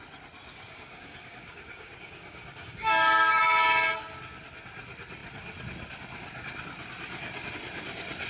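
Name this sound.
diesel locomotive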